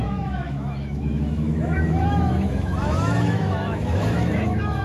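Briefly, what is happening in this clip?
Several small demolition-derby cars revving their engines hard, the pitch climbing and dropping again and again, with repeated crashes of metal bodies hitting each other. Crowd voices run underneath.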